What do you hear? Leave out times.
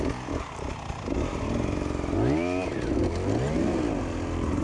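Enduro motorcycle engine.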